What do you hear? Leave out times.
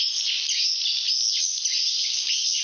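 Swiftlet calls: a dense, continuous high-pitched chirring twitter, of the kind played from a swiftlet-house lure recording to draw the birds in to nest.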